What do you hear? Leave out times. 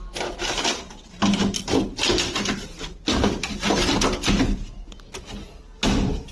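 Irregular clatter, clicks and knocks of the sheet-metal panels and parts of an opened front-load washing machine being handled.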